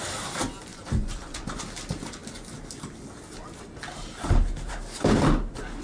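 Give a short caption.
Cardboard shipping case being opened and the boxes inside handled.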